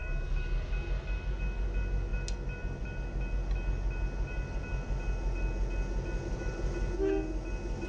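Diesel locomotive rumbling past at close range as it slowly leads its train over a grade crossing, with the crossing bell ringing steadily. A short horn toot sounds about six and a half seconds in.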